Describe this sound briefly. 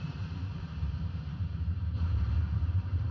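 A Boeing 747 jet takeoff from a Dolby Atmos demo, played through a Denon DHT-S218 soundbar and a Polk Audio MXT12 subwoofer. A deep engine rumble with heavy bass builds steadily from faint to loud.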